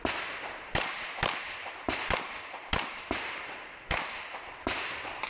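Semi-automatic pistol firing a string of about ten shots, sharp reports spaced unevenly, some louder than others.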